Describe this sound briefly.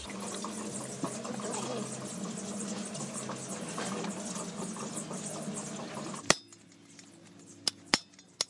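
A steady background noise.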